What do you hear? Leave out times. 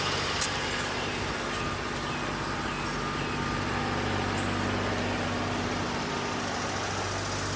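A motor vehicle's engine idling steadily, a constant low hum.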